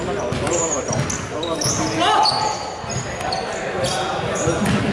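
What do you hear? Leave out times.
A basketball bouncing on a wooden gym floor during play, with players' voices echoing in a large sports hall.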